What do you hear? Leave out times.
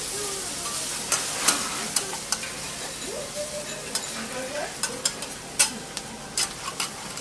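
Cabbage, meat and noodles sizzling on a hot iron teppan griddle while flat metal spatulas clink, tap and scrape on the steel as the food is chopped and turned.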